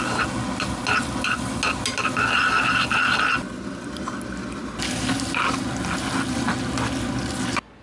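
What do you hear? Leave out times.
Fettuccine in tomato sauce sizzling in a frying pan while metal tongs toss it, with many sharp clicks and scrapes of the tongs against the pan.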